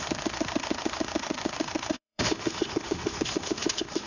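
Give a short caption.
A small Lister single-cylinder stationary engine running with a fast, even exhaust beat.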